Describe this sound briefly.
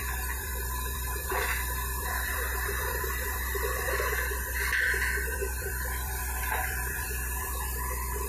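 Truck-mounted borewell drilling rig running with a steady low drone from its engine and air compressor, while water and mud are blown out of the bore.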